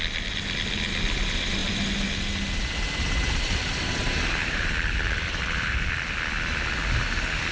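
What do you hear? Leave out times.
Sikorsky MH-60T Jayhawk helicopter heard close up, its rotors and turbine engines running steadily with a thin high whine above the noise.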